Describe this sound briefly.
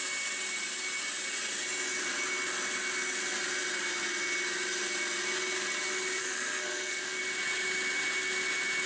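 BlackBoxVac Hurricane vacuum hold-down pump running on two of its four vacuum motors, together with the shop's dust collector: a loud, steady rush of air with a steady high whine.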